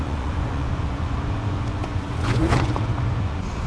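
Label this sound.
ambient noise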